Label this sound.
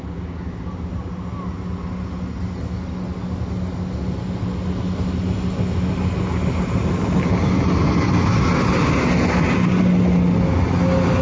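diesel train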